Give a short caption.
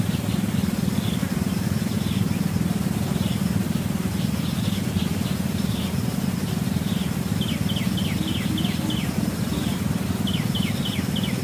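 Forest ambience.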